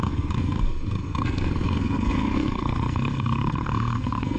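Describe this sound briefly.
Trail motorcycle engine running steadily, with a few short knocks and clatter in between.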